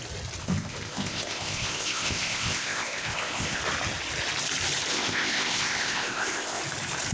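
Water pouring steadily from a plastic watering can onto the soil and splashing into the muddy puddle forming at the base of a newly planted tree, to water it in.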